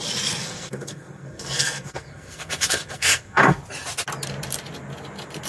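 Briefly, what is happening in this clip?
Metal clinks and knocks of a machine vise and its hold-down bolts being fitted and tightened on a mini milling machine's steel table.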